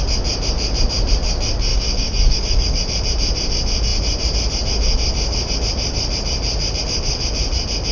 Una tarde de paseo por la Albufera de Valencia, una joya de la Comunidad Valenciana. Paseamos alrededor del lago, en este caso por unas pasarelas en donde nos paramos para grabar a una Chicharra [Cicadidae]. Se puede escuchar también un "piú-piú" de un ave que no logro saber cual es, lo que si se escucha es una Curruca Cabecinegra [Sylvia melanocephala] en el segundo 59 mas o menos. Se escucha el sonido del mar que está muy cerca y del lago, y algún coche pasar del parking cercano.